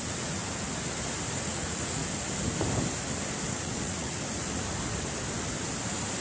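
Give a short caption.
Large waterfall: white water plunging down a rocky gorge, a steady, loud, unbroken rush of water.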